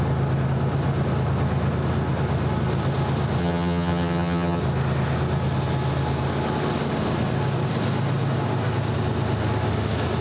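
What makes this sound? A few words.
freight train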